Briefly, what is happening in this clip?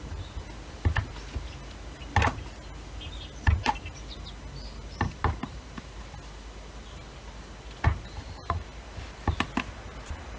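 Plastic bench scraper chopping cold, flour-dusted butter on a wooden cutting board.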